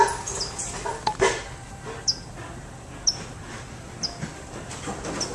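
A bird chirping over and over, one short high chirp about once a second, with a few faint knocks in between.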